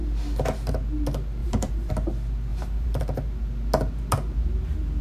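Irregular light clicks and taps of a computer keyboard and mouse, a few scattered through, with two sharper clicks about four seconds in.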